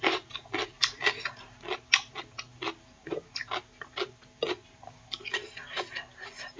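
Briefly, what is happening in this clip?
Close-up chewing of a crisp raw cucumber slice.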